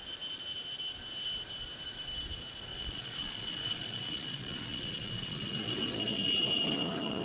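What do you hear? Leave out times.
Belgian Air Force F-16A's Pratt & Whitney F100 turbofan whining as the jet rolls along the runway: several high steady tones that slowly fall in pitch.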